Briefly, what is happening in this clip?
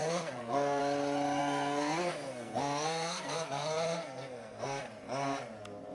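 Two-stroke petrol engine of a large-scale radio-controlled off-road buggy, revving up and down over and over as it is driven around a dirt track.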